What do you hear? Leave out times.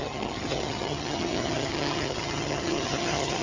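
Parasail tow boat's engine running under way, with wind buffeting the microphone and water rushing past the hull.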